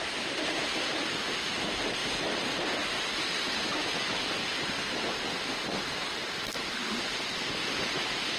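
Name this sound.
wind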